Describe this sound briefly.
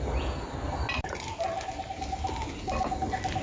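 Hopper batter sizzling softly in a small iron appachatti over a wood fire, with scattered taps and knocks as the pan is handled and an egg goes in.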